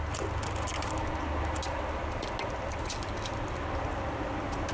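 Eurasian bullfinch pecking and cracking sunflower seeds in a feeder tray: irregular sharp clicks, the loudest about half a second in and near two and a half seconds in.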